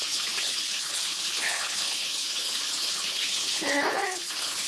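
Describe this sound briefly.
Tap water running steadily into a stainless steel sink and splashing over a gutted chicken carcass as it is rinsed by hand.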